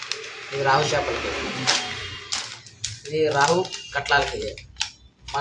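Plastic bags of powdered fishing bait mix being handled: crinkling and rustling, densest in the first half, with scattered sharp crackles of the plastic.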